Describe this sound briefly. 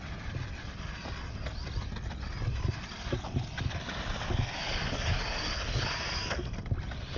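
WLtoys 20409 1/20-scale electric RC car driving on asphalt.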